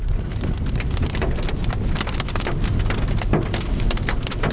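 Heavy rain hitting the roof and windshield of a moving car, a dense run of sharp taps over the car's steady low rumble.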